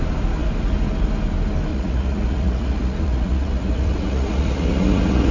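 Steady low rumble of a car heard from inside its cabin. About four and a half seconds in, a low wavering humming joins in over it.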